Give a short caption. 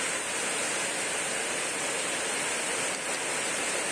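Chicken frying in hot oil: a steady, loud sizzling hiss.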